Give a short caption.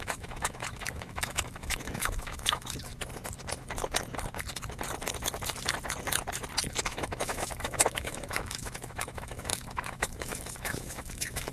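Close-miked eating sounds: a person chewing and smacking with dense, irregular wet clicks.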